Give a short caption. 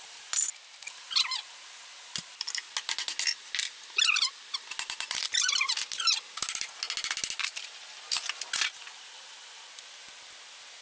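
Metal clinks, knocks and squeaky scrapes of hand tools and steel parts as an old diesel engine is taken apart: tools on bolts, parts handled and set down on the housing and timing gears. The sounds come at irregular moments.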